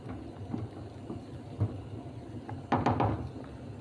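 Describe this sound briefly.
Coconut-milk stew simmering in a metal pot, with a low steady bubbling.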